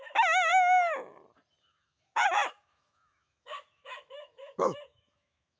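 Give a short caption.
A man imitating a dog's howl, two loud wavering calls close by.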